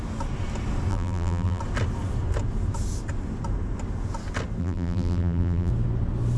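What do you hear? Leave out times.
Car driving: steady low engine and road rumble.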